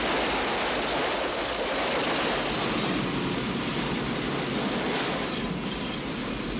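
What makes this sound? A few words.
train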